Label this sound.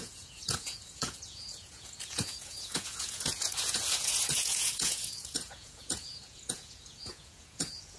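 chopping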